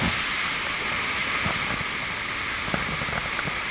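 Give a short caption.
Ocean surf.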